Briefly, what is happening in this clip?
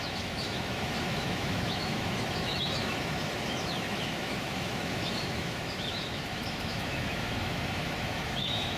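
Outdoor ambience: many small birds chirping and twittering in short scattered calls over a steady rushing background noise.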